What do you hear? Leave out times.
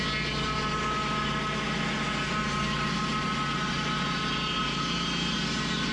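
Lucas Mill portable swing-blade sawmill's engine running hard as its circular blade saws along a blackbutt log, with a high whine over the engine.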